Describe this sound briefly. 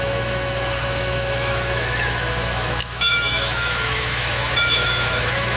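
2-8-2 Mikado steam locomotive #142 getting its train under way.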